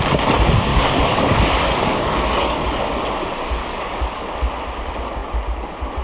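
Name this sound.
moose splashing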